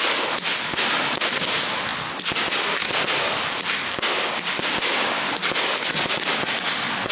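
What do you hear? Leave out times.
1.3G display fireworks firing a dense, continuous barrage: many sharp reports and crackling bursts overlap.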